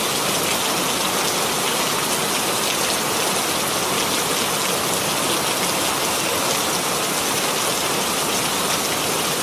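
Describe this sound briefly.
Steady hiss like falling rain, even and unbroken, with faint scattered drop-like ticks.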